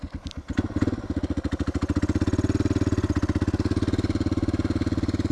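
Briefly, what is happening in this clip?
Suzuki DR650's single-cylinder four-stroke engine idling with an even beat.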